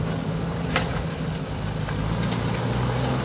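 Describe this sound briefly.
JCB backhoe loader's diesel engine running under load as the machine drives forward down the slope with its front bucket lowered.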